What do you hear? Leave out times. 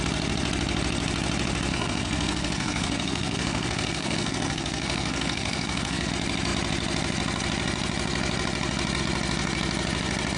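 Antique John Deere two-cylinder tractor engine running steadily at pulling throttle, under load as it drags a weight-transfer sled.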